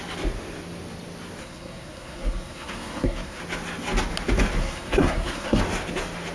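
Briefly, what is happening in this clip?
Young English Mastiff playing with a plush toy on carpet.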